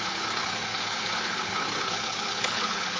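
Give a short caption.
Bridgeport J-Series vertical milling machine running, its spindle motor and power quill feed humming steadily as the quill feeds down.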